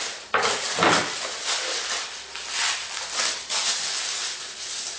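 Tissue paper rustling and crinkling as hands dig through it in a cardboard shoe box, with sharper crinkles about half a second and a second in.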